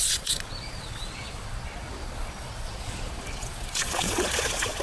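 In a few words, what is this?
fishing reel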